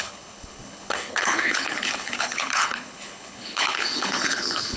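Rustling and crinkling with small sharp clicks as hands lift a charger plug, USB cable and earphones out of a cardboard phone box, in two spells about a second and about three and a half seconds in.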